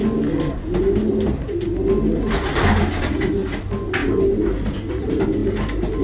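Domestic racing pigeons cooing in their loft: low, rolling coos repeating about once a second, with a couple of brief sharp sounds about two and a half and three and a half seconds in.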